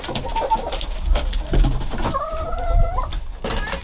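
Broody hen clucking, with one drawn-out wavering call about two and a half seconds in, over scattered clicks and a low rumble.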